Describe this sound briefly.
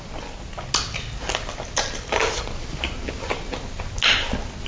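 Close-miked mukbang eating sounds of chicken wings and rice eaten by hand: scattered wet mouth clicks and smacks while chewing, with a single sharp click.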